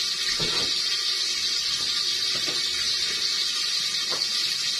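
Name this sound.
cooking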